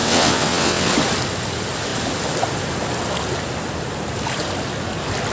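Shallow sea water rushing and washing around the legs of someone wading in the surf, louder for about the first second and a half, then steady.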